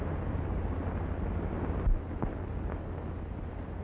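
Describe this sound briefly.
Steady hiss and low hum of an old 1930s optical film soundtrack, broken by a few short clicks and pops.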